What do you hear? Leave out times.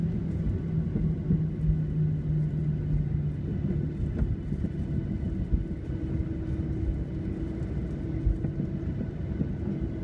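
Cabin noise of a Boeing 737-800 (CFM56-7B engines) slowing on the runway after touchdown.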